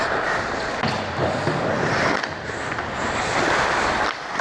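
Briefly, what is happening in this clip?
Ice hockey play heard from behind the goal: skate blades scraping and carving on the ice, with sharp clacks of sticks, puck and boards at intervals.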